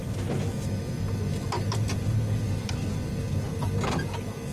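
Inside a passenger train running along the track: a steady low rumble with a handful of sharp, irregular clicks and knocks.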